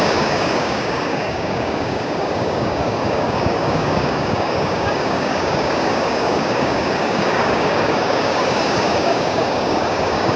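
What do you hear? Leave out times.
Strong ocean surf breaking and washing up the beach, a steady rush that swells and eases with each set of waves, with wind buffeting the microphone.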